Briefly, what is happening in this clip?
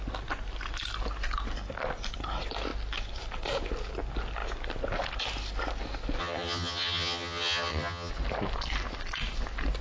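Close-miked eating of a Chinese vegetable sausage, a translucent casing filled with glass noodles and mixed vegetables: biting, chewing and pulling the casing apart by hand, heard as many irregular clicks.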